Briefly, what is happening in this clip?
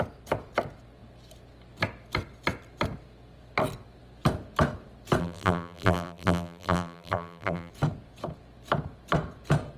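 Kitchen knife slicing mushrooms on a wooden cutting board.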